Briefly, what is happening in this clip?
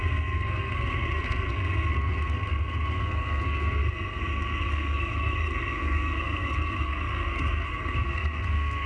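Yamaha motorcycle cruising at a steady speed on a rain-wet road: a steady, loud low rumble of engine and riding noise.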